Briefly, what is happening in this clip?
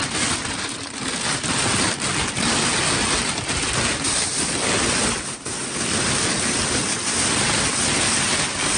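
Clear plastic storage bags full of stuffed toys crinkling and rustling as they are handled and shifted, with uneven bursts of crackling.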